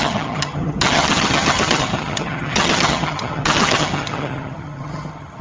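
A 7.62×39 AK pistol bump fired in several rapid strings of shots, fast enough to sound near full-auto, with short breaks between strings. The shooting stops about four seconds in.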